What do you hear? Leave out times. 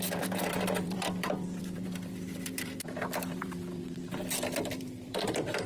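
Socket ratchet wrench clicking in quick bursts while loosening the 14 mm bolts of the radiator brackets, over a steady low hum.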